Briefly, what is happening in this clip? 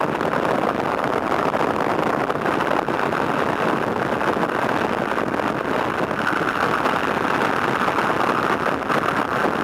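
de Havilland Tiger Moth's Gipsy Major four-cylinder inverted engine running steadily in flight, mixed with the rush of the slipstream through the open cockpit.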